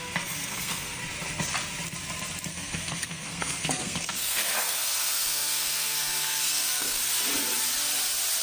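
Broth simmering in a wok, with a few clinks and knocks of a utensil as sliced pork is added and stirred in. About four and a half seconds in, a loud steady sizzle starts: green vegetables stir-frying in a hot wok.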